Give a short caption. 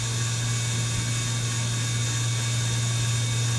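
A steady low hum with a constant hiss, unchanging throughout.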